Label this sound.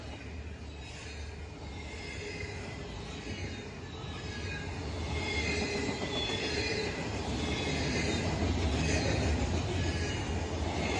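freight train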